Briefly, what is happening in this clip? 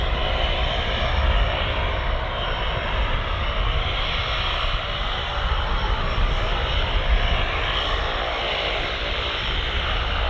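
Cessna 208 Caravan's single Pratt & Whitney PT6A turboprop engine and propeller running steadily at taxi power as the aircraft taxis.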